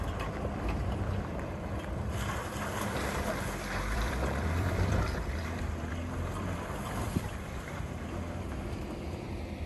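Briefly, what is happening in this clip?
A Jeep Wrangler driving on a gravel road.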